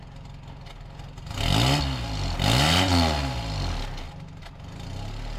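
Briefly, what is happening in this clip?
A 1979 Toyota pickup's 20R inline-four engine revved through its new custom-built exhaust: about four quick throttle blips, each rising and falling in pitch.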